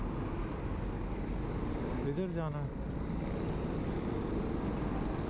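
Steady riding noise from a BMW G310GS motorcycle on the move in city traffic: wind rush on the helmet microphone over the running engine and surrounding traffic.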